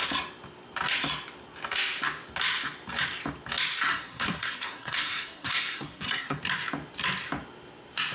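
Chef's knife chopping collard green stems on a wooden cutting board: a run of sharp knocks, about two to three a second, with a short lull near the end.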